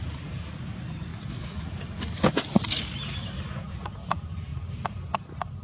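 Sharp crackling clicks, like dry leaf litter being crushed: a quick cluster about two and a half seconds in, then a few single clicks later, over a steady low rumble.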